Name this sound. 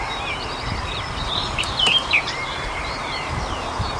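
birds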